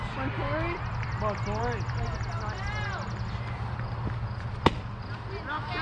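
Voices of players and spectators calling out across a softball field, with one sharp crack about four and a half seconds in.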